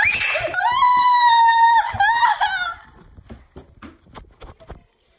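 A child screaming, high-pitched and held for about three seconds, the pitch sweeping up at the start and wavering near the end. Then a scatter of quick light taps from running footsteps.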